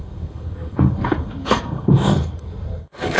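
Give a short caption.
A kitchen knife cutting lotus root on a plastic cutting board, a few separate strokes. After a short break, kitchen scissors cutting open a plastic pouch of boiled bamboo shoots, with a dense run of plastic crackling.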